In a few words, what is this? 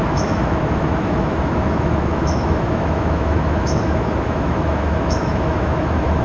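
freight train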